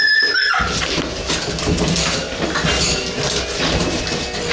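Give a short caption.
Cattle dog puppies wrestling.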